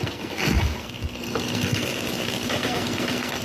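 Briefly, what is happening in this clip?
Chainsaw running at full throttle, cutting.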